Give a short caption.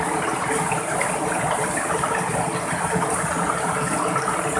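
Shallow mountain stream flowing steadily over small rock cascades and boulders.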